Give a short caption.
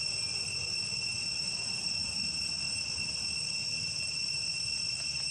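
Insects droning outdoors.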